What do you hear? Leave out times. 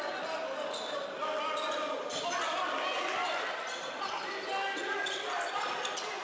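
A basketball bouncing on a hardwood gym floor, with players and spectators calling out in the echoing gym.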